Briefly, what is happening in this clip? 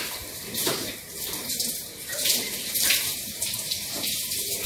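Water running, a steady hiss with scattered small splashes and clicks.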